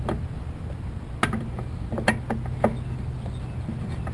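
Several short, sharp metallic clicks and taps from a gloved hand handling the drive pulley and its parts on a self-propelled lawnmower's deck.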